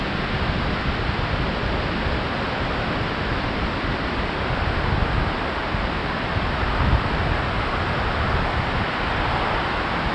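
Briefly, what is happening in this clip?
Steady wash of Pacific surf breaking along a wide flat beach, with wind rumbling unevenly on the microphone.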